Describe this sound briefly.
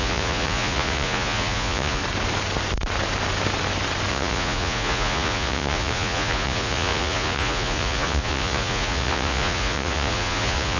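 Steady hiss and low hum of an old optical film soundtrack.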